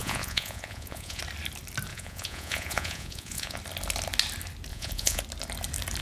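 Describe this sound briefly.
Fluffy pink slime mixed with foam beads being kneaded and stretched by hand, squishing and crackling with a dense run of small clicks and pops that swells in bunches as it is pulled and folded.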